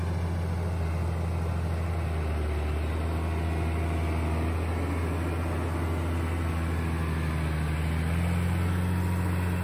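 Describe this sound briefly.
Diesel engines of New Holland farm tractors running steadily.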